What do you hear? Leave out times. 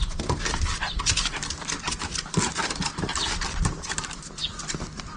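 A toy poodle puppy's paws and claws tapping and scrabbling on a wooden deck as it tussles with cloth and plush toys: faint, irregular clicks and taps.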